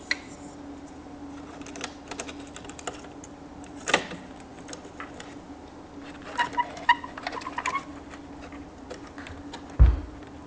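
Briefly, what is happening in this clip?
Small irregular clicks and taps of a fader and its ribbon-cable connector being handled and fitted into an Avid SC48 mixing console's fader bay.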